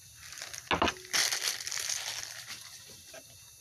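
Two quick knocks about a second in as a small hard item is set down on a table, then about a second and a half of packaging being handled and rustled in the box, fading out.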